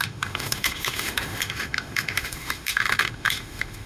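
Light plastic clicks and snaps, several a second at an irregular pace, as a transforming action figure's plastic parts and hinges are shifted and pressed into place by hand.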